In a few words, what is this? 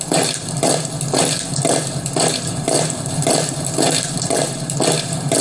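rhythmic beats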